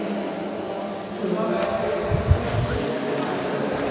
A blurry conversation in the extremely reverberant Hepworth Wakefield museum.
(zoom H4n)